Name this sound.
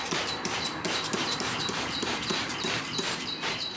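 spray bottle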